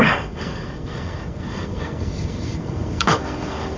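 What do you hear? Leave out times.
A man taking three short, sharp breaths in distress through a cloth held to his bleeding nose.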